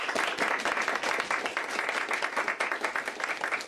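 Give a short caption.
Small audience applauding.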